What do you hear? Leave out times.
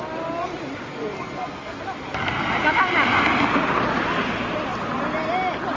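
Several women's voices talking and calling out together.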